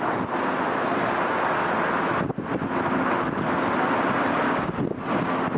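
Formation of four army helicopters flying past, a steady rotor and engine drone mixed with wind buffeting the microphone.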